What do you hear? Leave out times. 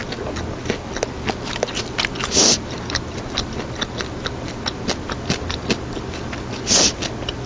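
Close-miked eating: chewing and many small wet mouth clicks, fairly faint.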